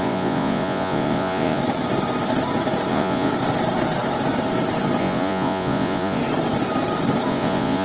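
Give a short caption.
Glass lampworking bench burner running steadily: a continuous rushing flame noise, with a few faint ticks.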